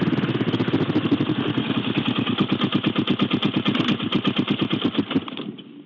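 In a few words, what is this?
engine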